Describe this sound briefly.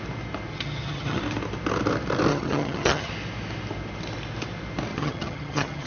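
Scissors scraping and snipping at the packing tape on a cardboard shipping box, with cardboard rustling.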